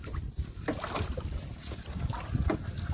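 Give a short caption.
Wind buffeting the microphone over water.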